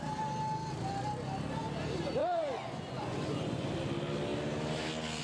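Motorcycle engine running at walking pace, its low hum steady and its note climbing gently over the last couple of seconds, with people calling and one sharp shout just before the middle.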